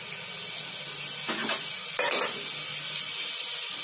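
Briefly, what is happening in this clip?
Cooking oil heating in an aluminium pressure cooker on a gas stove: a steady sizzling hiss that slowly grows louder as the oil gets hot. A few short pops or knocks come through it.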